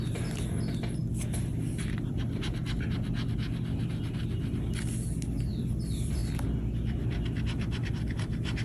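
A metal bottle-opener scratcher scraping the coating off a scratch-off lottery ticket in a run of short, faint strokes.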